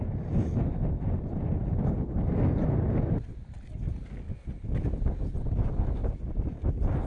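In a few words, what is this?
wind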